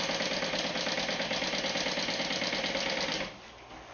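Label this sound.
sewing machine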